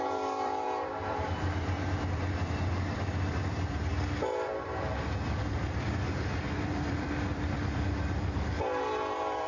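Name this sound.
train horn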